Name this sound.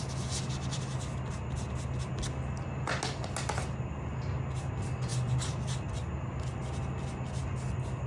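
paintbrush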